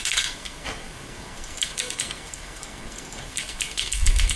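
Computer keyboard typing in three short bursts of key clicks.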